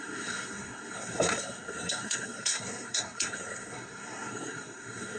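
Pork belly cooking in soy sauce in a wok, a steady low sizzle broken by six sharp pops or clicks between about one and three seconds in. Calamansi juice trickles in as a thin stream near the end.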